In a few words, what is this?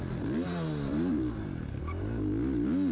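dirt bike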